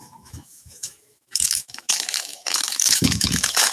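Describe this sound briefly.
Foil wrapper of a football trading-card pack being torn open and crinkled by gloved hands. The crackling tearing comes in two spells.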